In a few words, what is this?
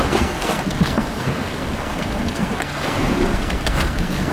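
sea waves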